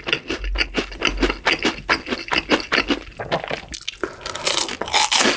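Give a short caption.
Close-miked crunching and chewing of deep-fried shrimp toast (menbosha).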